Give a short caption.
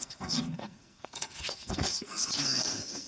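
A few light clicks and knocks as a microwave door is handled.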